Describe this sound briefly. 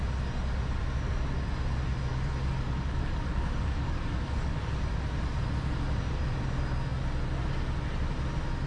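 Steady low drone of a car ferry's engines on the enclosed car deck, with a few faint steady tones above the rumble.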